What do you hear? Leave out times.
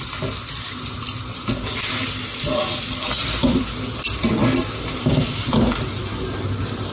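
Puran poli sizzling in ghee on a hot iron tawa as it roasts, with a steady hiss. A metal spatula clicks and scrapes against the pan several times.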